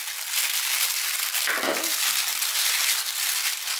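Pink tissue paper crinkling and rustling steadily as it is unfolded from around products.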